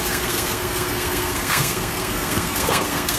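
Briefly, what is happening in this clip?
Water trickling steadily from a garden hose into a plastic tub.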